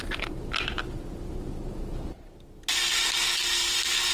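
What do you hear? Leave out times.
A 3D-printed cycloidal ball reducer with steel balls.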